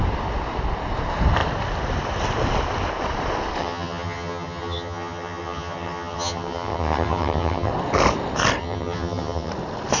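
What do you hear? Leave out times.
Steady rush of wind and sea surf, with wind buffeting the microphone in low gusts.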